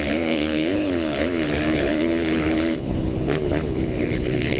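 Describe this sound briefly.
Pit bike engine racing on a dirt motocross track, heard from the rider's helmet: the revs climb and drop back again and again as the rider accelerates, shifts and rolls off the throttle for corners.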